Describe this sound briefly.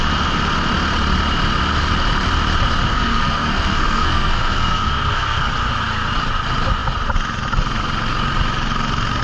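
A 14 hp rental kart's engine running steadily, with no sharp revving changes.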